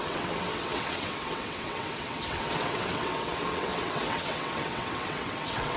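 Automatic PE-film-insert woven bag cutting and sewing machine running: a steady mechanical hum with a faint steady whine, broken every second or so by short, sharp hisses at irregular intervals.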